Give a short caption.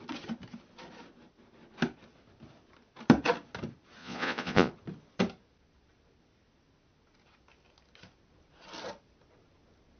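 Corrugated cardboard box being folded into shape by hand: flaps bent, creased and slid against each other, making irregular scraping, rustling and sharp creaking clicks.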